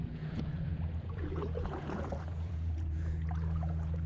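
Kayak paddling: water splashing and dripping off the paddle blade, with small clicks and knocks of the paddle, over a steady low hum.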